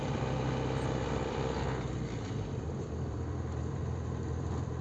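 Truck engine running steadily while driving, heard from inside the cab, with road noise. Its low drone drops in pitch about two seconds in.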